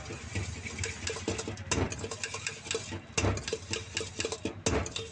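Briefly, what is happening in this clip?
Steel spoon rapidly clinking and scraping against a stainless steel bowl as puffed-rice bhel is stirred and tossed.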